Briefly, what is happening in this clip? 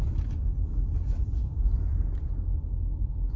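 Pickup truck driving slowly down a rough country road, heard from inside the cab: a steady low rumble of engine and tyres, with a few light knocks.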